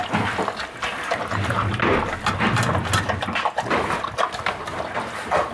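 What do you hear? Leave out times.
A pet eating from a food bowl in a metal stand.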